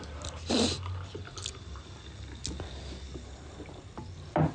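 Sounds of a meal at the table: a short noisy rustle about a second in, a few light clicks, and a loud thud near the end, as Pepsi is poured from a plastic bottle into a glass and a glass is handled.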